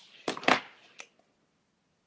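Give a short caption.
Plastic Copic marker caps snapping off and on and markers tapped down on the desk while one alcohol marker is swapped for another.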